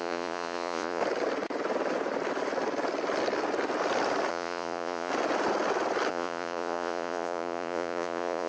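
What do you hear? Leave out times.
Helicopter running: steady turbine whine and rotor noise.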